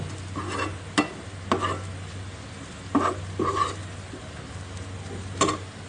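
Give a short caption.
Steel spoon scraping and knocking against a non-stick frying pan as onions, ginger and garlic are stirred, over a steady sizzle of frying in coconut oil.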